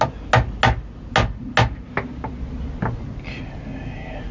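A small hammer tapping the rear sight of a flintlock rifle sideways in its dovetail to adjust windage to the right. There are about eight sharp metallic taps over the first three seconds, two to three a second, the middle ones loudest, then the tapping pauses.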